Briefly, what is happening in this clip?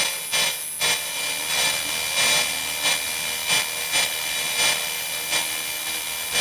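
A motor-driven sanding drum runs with the beryllium-copper hammer head pressed against it.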